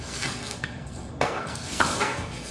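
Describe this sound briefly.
Bike parts and tools knocking and clinking during assembly of a folding e-bike: scattered clicks and rustles.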